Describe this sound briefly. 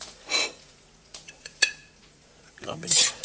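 A metal serving spoon scraping and clinking against a wok and porcelain plates as stir-fried vegetables are dished out: a run of irregular short clatters and scrapes.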